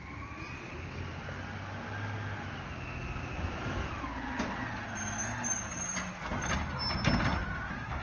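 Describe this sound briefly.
Heil front-loading refuse truck running as it moves along the street.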